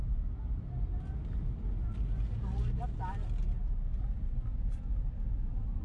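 Steady low rumble inside a car's cabin, the engine and road noise of the vehicle. A brief vocal sound comes about halfway through.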